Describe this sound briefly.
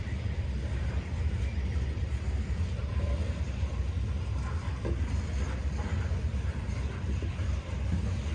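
Coal hopper cars of a freight train rolling past: a steady low rumble of steel wheels on rail, with a few faint clicks.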